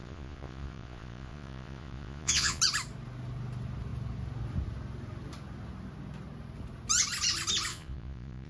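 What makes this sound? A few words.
squeaky toy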